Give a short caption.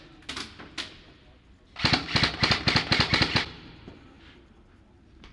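Airsoft rifle firing on full auto.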